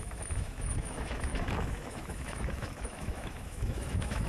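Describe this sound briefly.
Mountain bike clattering over a rough trail descent: irregular knocks and rattles from tyres and frame over a steady low rumble.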